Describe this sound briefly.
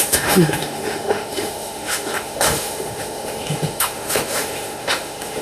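Close-up eating sounds from a person chewing a mouthful of pasta salad with chicken.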